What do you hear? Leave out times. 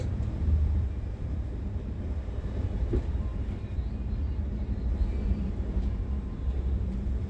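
An Iveco city bus driving along, heard from the driver's cab, with its diesel engine running as a steady low rumble.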